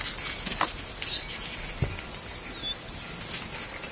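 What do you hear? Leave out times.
Cricket trilling steadily in a high, fast-pulsing drone, with a few soft knocks and rustles.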